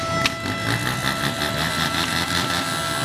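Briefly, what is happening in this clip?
A siren held on one steady pitch over the low rumble of idling motorcycle engines.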